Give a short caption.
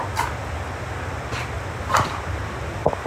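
Sticky slime being squeezed and pressed into a large mass, giving short scattered pops and clicks now and then.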